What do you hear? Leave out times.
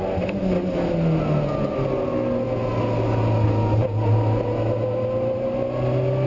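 Race car engine heard from inside the cockpit on a flying time-attack lap, its pitch climbing and dropping again and again as it accelerates, shifts and slows for corners.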